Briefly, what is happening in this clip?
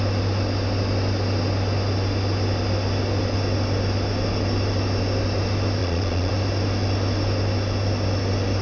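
Cockpit noise of an ATR 72-500 in flight: the twin turboprops and their propellers drone steadily as a strong low hum, with faint high steady whines above it.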